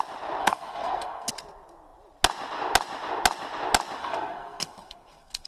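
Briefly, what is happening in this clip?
Handgun fired in three quick strings of about four shots each.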